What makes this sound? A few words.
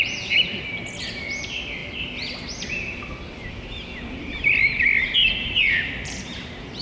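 bird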